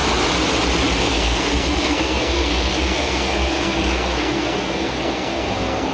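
A field of NASCAR Cup Series stock cars racing past, the many V8 engines blending into one loud, steady drone with a deep rumble underneath.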